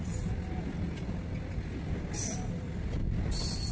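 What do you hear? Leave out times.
Freight train of covered goods wagons rolling past at close range: a steady rumble of steel wheels on the rails.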